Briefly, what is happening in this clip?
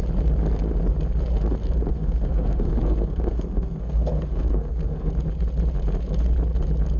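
Wind rumbling on an on-board camera's microphone as a road bike rolls over a gravel road, with the steady crackle and rattle of the tyres on loose gravel.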